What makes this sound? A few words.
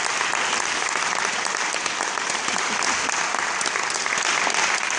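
applause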